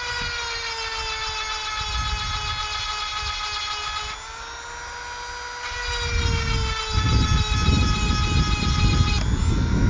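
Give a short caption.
High-speed rotary chainsaw sharpener (a 130-watt Dremel-style grinder) whining steadily as its grinding stone sharpens the teeth of a saw chain.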